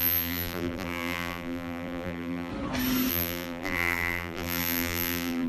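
Hard, fast breathing through a firefighter's full-face respirator mask: rasping breaths roughly once a second, some with a thin high hiss from the mask, over a steady low hum. This is heavy exertion near the top of a 110-floor stair climb.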